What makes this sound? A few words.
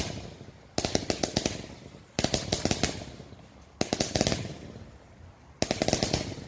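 firework cake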